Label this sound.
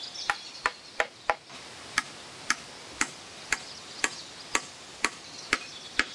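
hatchet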